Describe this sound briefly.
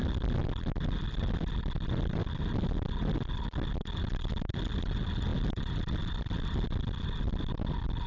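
Motorcycle engine running under way with heavy wind buffeting on the microphone, recorded from the bike itself.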